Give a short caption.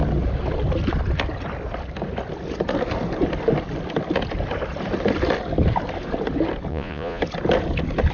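Water sloshing and splashing against a fishing kayak's hull on choppy sea, with wind on the microphone.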